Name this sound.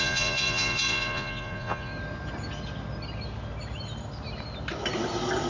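crossing bell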